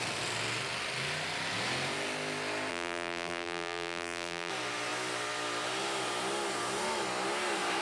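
Modified pulling tractor's supercharged engines revving up at the start of the pull, then running hard under load, the pitch wavering quickly up and down as it drags the sled.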